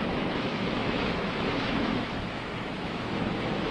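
Ocean surf: a steady rushing wash of waves that swells and eases slowly.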